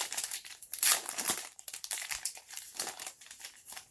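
Crinkling crackle of a baseball card pack's wrapper being torn open and handled, in a rapid irregular run of small crackles.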